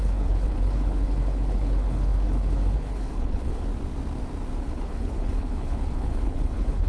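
Car driving, heard from inside the cabin: a steady low rumble of engine and road noise that eases slightly about three seconds in.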